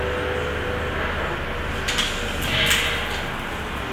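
Steady low room hum with a faint held tone, and a couple of soft rustles about halfway through as a person shifts position on a bed.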